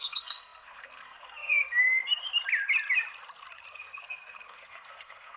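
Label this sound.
songbird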